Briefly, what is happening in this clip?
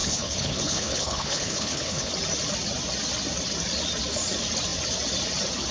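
Steady trickle of shallow stream water, with a low rumble under it for the first two-thirds and a few faint, brief high calls.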